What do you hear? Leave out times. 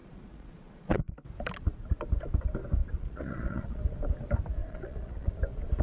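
Underwater audio through an action camera: a steady low water rumble with many short, sharp clicks and knocks as hands handle a speared tilapia on the spear shaft and string it on a line.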